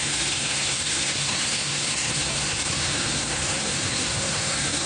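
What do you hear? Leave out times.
Sliced marinated chicken frying in oil in a nonstick pan.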